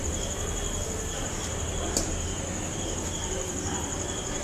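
A nest of besan noodles (jhuri bhaja) frying in hot oil in a wok, a faint steady bubbling, under a steady high insect trill. One light click about two seconds in.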